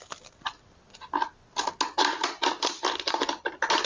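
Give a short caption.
Scissors snipping down the side of a thin plastic drink bottle, the bottle crackling and crinkling under the blades in a quick run of repeated cuts.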